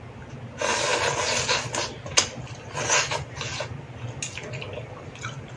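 Soupy noodles being slurped in off a fork, several noisy slurps one after another, with a few sharp clicks between them.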